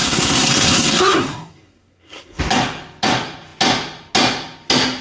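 A power tool whirring and winding down about one and a half seconds in, then a hammer striking a steel drift held against the front hub carrier: five sharp metal-on-metal blows, about two a second, each ringing briefly.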